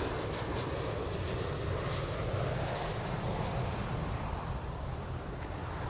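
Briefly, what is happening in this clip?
Boeing 737-800 BBJ2's CFM56 turbofan engines on landing approach.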